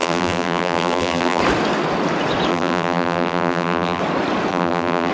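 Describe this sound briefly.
Shallow river current running steadily over gravel.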